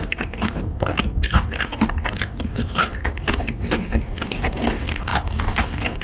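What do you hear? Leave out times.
Close-miked eating: crunchy bites of food and chewing, a steady run of irregular crackling clicks.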